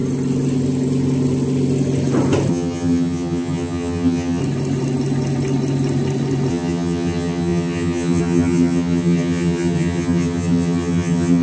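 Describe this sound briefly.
Automatic mask ear-loop cross-welding machine running: a steady mechanical hum with a thin high tone above it and faint rapid ticking from its moving parts.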